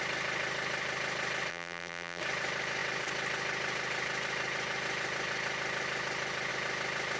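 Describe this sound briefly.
Backhoe loader's diesel engine idling steadily. A few faint metal clicks come from parts being handled at the bucket linkage.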